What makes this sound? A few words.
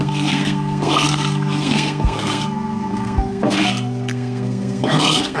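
spatula in wok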